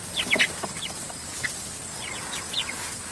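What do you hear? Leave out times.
A flock of Cornish Cross broiler chicks, two to three weeks old, peeping: many short, high, downward-sliding cheeps scattered through.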